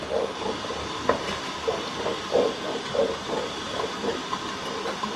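A spoon stirring thick carp roe in a stainless-steel bowl set over a steam bath, with repeated soft scraping strokes about two to three a second over a faint steady hiss, and a light click or two against the bowl.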